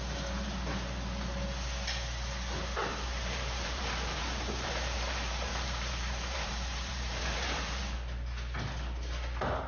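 A steady hiss over a low hum, cutting off about eight seconds in, with a few light knocks.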